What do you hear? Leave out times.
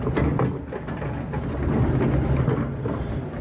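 Kato tracked excavator's diesel engine running steadily under load, heard from inside the cab, while the boom and bucket work. Several clunks and knocks are spread through it as the bucket scrapes up and dumps wet mud.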